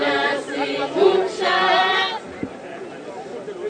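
A group of voices singing a traditional Swazi chant together, breaking off about two and a half seconds in and leaving only faint crowd murmur.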